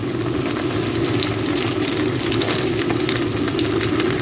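Fish kebabs shallow-frying in hot oil in a pan: a steady sizzle with many scattered crackling pops.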